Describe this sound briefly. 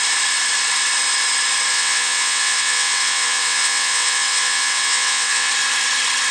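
Metal-turning lathe running with a steady whine of several fixed tones as a boring bar bores out an aluminium part.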